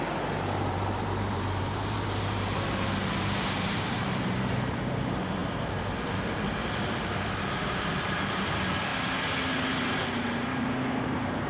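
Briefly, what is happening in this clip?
Heavy diesel trucks driving past one after another, each engine drone and tyre noise swelling and fading.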